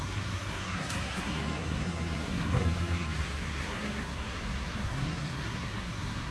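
Steady outdoor background noise: a low rumble under a faint hiss, swelling a little about two and a half seconds in.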